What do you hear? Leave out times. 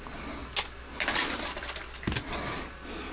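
Light clicks and rustling from hands handling a hair straightener's opened plastic housing and multimeter test probes.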